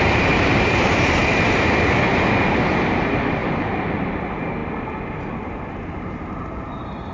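N700-series Kyushu Shinkansen train passing through the station at about 260 km/h without stopping: a loud rushing roar with a high whine, fading away from about two and a half seconds in as the train recedes.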